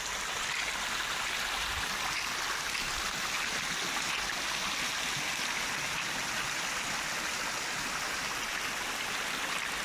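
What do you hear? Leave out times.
Shallow water running steadily over a shingle beach's pebbles, with a few short sharp clicks and splashes.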